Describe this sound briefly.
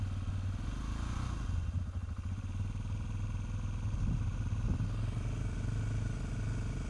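Small motorcycle engine idling steadily at low revs.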